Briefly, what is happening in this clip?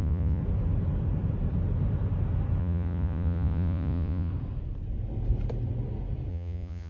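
Steady low rumble of street traffic in the open air.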